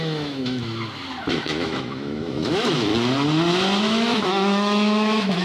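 Peugeot 208 T16 R5 rally car's turbocharged four-cylinder engine heard as the car drives away. The engine note drops, a few sharp cracks come a little under one and a half seconds in, then it revs up again, with a gear change near the end.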